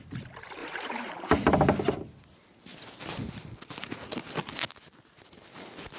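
Handling noise from a camera being adjusted close to the microphone: a loud bump and rustling about one and a half seconds in, then a run of small clicks and knocks.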